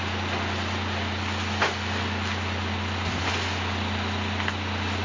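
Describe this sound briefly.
Battle Motors LET2 garbage truck with a McNeilus rear-loader body rolling to a stop.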